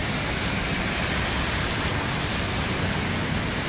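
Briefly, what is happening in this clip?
Heavy rain pouring onto a wet paved street, a steady hiss.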